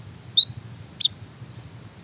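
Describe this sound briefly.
White-headed munia chirping.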